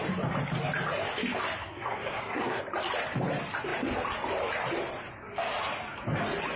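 Water sloshing, with small irregular splashes.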